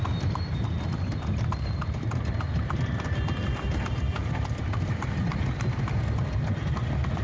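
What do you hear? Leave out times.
Horse's hooves clip-clopping at a steady pace on a paved road as it pulls a tonga, a two-wheeled horse cart. Under the hoofbeats runs a steady low rumble.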